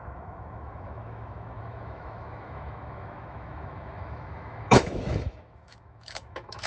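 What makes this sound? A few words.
rifle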